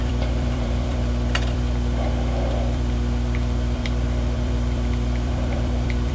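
A steady low electrical hum of room tone, with a few faint light ticks of fingers handling tiny wooden trusses and a glue bottle.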